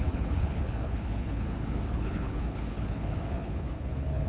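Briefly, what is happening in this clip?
Steady low engine rumble heard from inside a moving vehicle, with voices in the background.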